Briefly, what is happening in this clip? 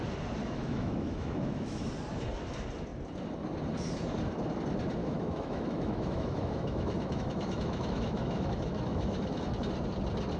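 Wooden roller coaster train running along its track, a loud steady rumble and clatter.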